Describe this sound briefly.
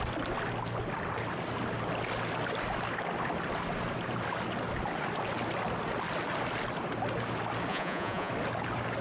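Kayak paddle strokes: the blades dip and splash, and water drips and trickles along a sea kayak's hull in a continuous stream of small splashes.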